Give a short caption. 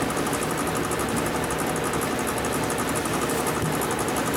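Plastic layers of a 5x5 speed cube clicking and rattling as they are turned rapidly by hand.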